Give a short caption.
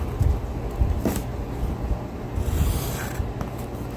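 Pencil scratching across paper on a tabletop in a few separate strokes as a shape is drawn.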